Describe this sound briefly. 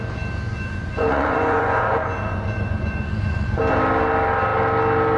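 Approaching diesel locomotive's air horn blowing for a grade crossing.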